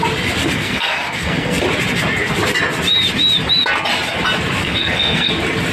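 A bird chirps in two quick runs of three short, high chirps, over steady background noise and scattered knocks and clatter.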